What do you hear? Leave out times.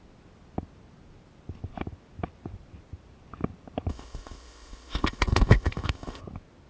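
Close handling noise from gear being handled near the microphone: irregular sharp clicks and knocks.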